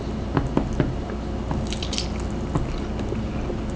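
A man slurping a big forkful of noodles and chewing quietly, with small wet mouth clicks and a short slurp about two seconds in.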